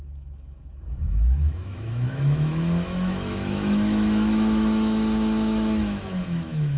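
2016 Fiat 500's 1.2-litre eight-valve four-cylinder petrol engine, warm and in neutral, revving up from idle to about 6,000 rpm, held there for about two seconds, then falling back toward idle near the end. It is one of three full revs that complete the phonic wheel learn after an ECU adaptation reset.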